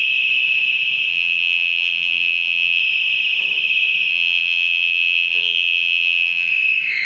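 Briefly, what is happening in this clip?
Liquid-oxygen tank trailer's valve venting cold oxygen: a loud, steady, high-pitched whistling hiss.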